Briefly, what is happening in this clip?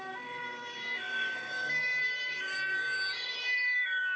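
Several fire trucks' two-tone sirens sounding together out of step, growing louder as the convoy approaches, with diesel truck engines rumbling underneath.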